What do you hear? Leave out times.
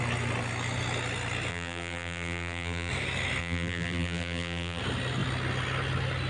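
Komatsu PC210 hydraulic excavator's diesel engine running steadily while it digs earth and rock.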